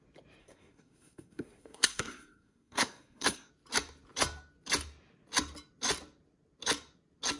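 Flint wheel of an oversized tabletop replica Zippo lighter flicked again and again, a sharp scrape about twice a second from about one and a half seconds in. The wick does not catch, which is put down to it probably needing even more lighter fluid.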